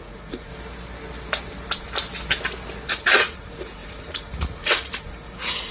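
Black duct tape being pulled off the roll and wrapped around a homemade tool, with two short rips of tape about three and five seconds in among small handling clicks.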